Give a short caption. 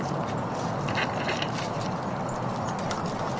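Outdoor street ambience: a steady hiss of passing traffic with scattered light clicks and taps.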